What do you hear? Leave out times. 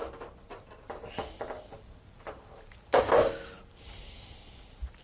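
Handling noise from LED backlight strips being moved and pressed against a TV's metal back panel.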